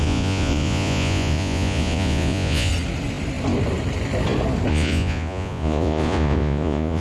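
Trucks' diesel engines running as they drive slowly onto a ferry over its steel loading ramp, with several sudden loud clanks in the second half.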